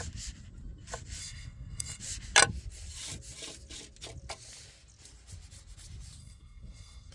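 Kitchen knife chopping red pepper on a thick wooden cutting board: a run of quick knocks and short cutting scrapes, with one loud knock about two and a half seconds in, then only scattered knocks later on.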